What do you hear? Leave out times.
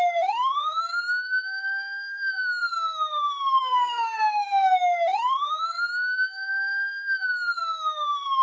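Emergency vehicle siren heard close up, sounding a wail: the pitch rises quickly, holds briefly at the top.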